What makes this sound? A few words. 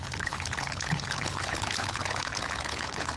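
applause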